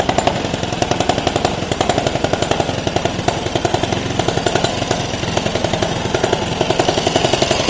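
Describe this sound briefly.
Modified open-class Honda GX200 kart engine, a single-cylinder four-stroke, running with a fast, even firing beat.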